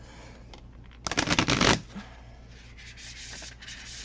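Riffle shuffle of a new Inner Star Oracle deck with stiff, thick card stock that still needs breaking in. A fast rattle of cards interleaving starts about a second in and lasts under a second. A softer rustle follows near the end as the halves are bridged together.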